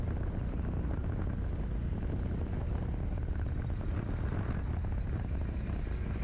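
Steady rumble of a moving road vehicle, mixed with low wind buffeting on the microphone.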